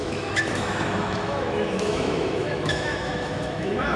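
Badminton rackets striking a shuttlecock in a rally: three sharp string pings about a second apart, over a murmur of voices.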